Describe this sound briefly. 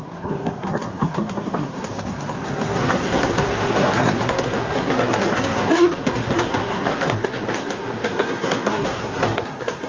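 7¼-inch gauge miniature steam train running, heard from an open passenger carriage: wheels clattering on the track with the engine working ahead, a continuous rattling ride noise.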